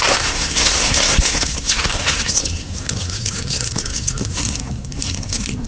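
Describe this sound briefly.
Hooked smallmouth bass thrashing and splashing at the water's surface in irregular bursts, with water sloshing as a landing net is dipped in to scoop it.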